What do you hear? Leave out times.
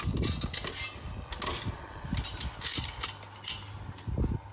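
Barbed wire and hand fence tools clicking and clinking against each other and the wooden post as the wire is worked.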